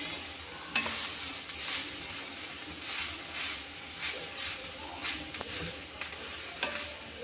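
Metal spatula stirring and scraping freshly added grated coconut through a frying chilli-onion masala in a black kadai, with repeated scraping strokes, about one or two a second, over a soft sizzle.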